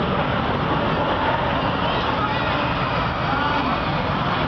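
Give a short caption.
Jet noise of a JAS 39 Gripen fighter flying a display pass, a loud continuous rush with bands that sweep down and back up in pitch as it passes.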